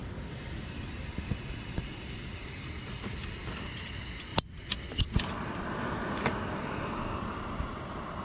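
Steady wash of surf, then a few sharp clicks and knocks about halfway as a Gasmate gas-canister camp stove is handled. Its burner then hisses, louder near the end as the flame burns under the pot.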